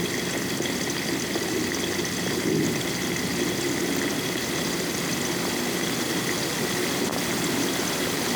막걸리 만들기 과정 (시작 96시 후에) Rice wine fermentation (4th day) - 막걸리 만들기 과정 (시작 96시 후에)Rice wine fermentation (4th day)
막걸리 만들기 과정_(시작 96시 후에) Rice wine fermentation (4th day)